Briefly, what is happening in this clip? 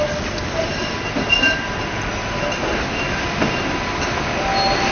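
Tatra T5C5 trams' steel wheels squealing on tight curved track: several high, steady squeal tones that start and stop one after another, over the rumble of the trams rolling, with a few sharp clacks from the wheels on the rails.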